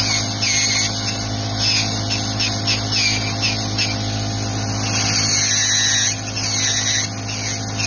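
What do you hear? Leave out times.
Electric podiatry nail drill with a rotary burr grinding down a thick fungal toenail.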